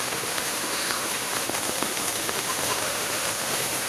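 Steady rain falling on a wet concrete lane, an even hiss of drops throughout.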